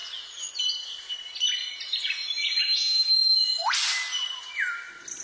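Several Australian subtropical rainforest birds calling over one another with chirps and whistles. A loud upward-sweeping whistle comes about three and a half seconds in, and the birdsong cuts off suddenly near the end.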